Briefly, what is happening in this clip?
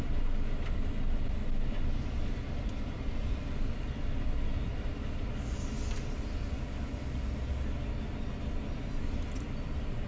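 Car heard from inside the cabin while driving slowly: a steady low rumble of engine and road noise.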